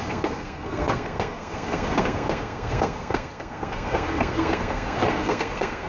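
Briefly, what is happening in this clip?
A diesel locomotive passing close by, its engine running with a steady low drone.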